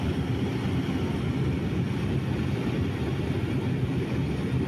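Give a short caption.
Aircraft in flight heard from on board: a loud, steady engine drone with a constant low hum.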